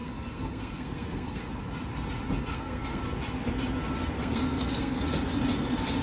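Alstom TGV Duplex high-speed train pulling out of the station, a steady hum and the running rumble of the double-deck cars growing louder as it gathers speed. Clicks from the wheels on the track come thicker from about halfway.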